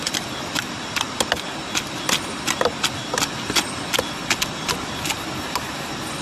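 Wood fire crackling: irregular sharp snaps and pops, about two or three a second and uneven in loudness, over a steady hiss.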